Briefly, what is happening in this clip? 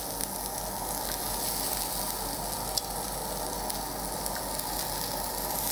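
Thick-cut pork belly sizzling on the hot non-stick plate of a WMF tabletop grill: a steady hiss with small scattered pops.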